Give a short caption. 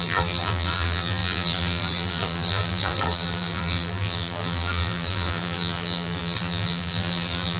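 Birds calling in the background: repeated runs of short high chirps and a few thin whistles.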